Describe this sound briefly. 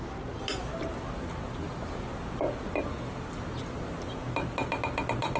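Cocktail muddler crushing cherries in a stemless glass, knocking and clinking against the glass now and then.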